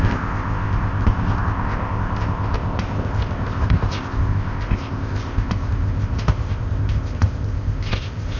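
Basketball being dribbled on an outdoor asphalt court: repeated sharp bounces, roughly one a second, over steady background noise.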